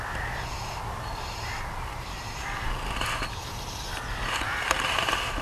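Crows cawing again and again, over a steady low wind rumble on the microphone. In the second half there is rustling and a few small clicks as the fly rod is cast and the line handled.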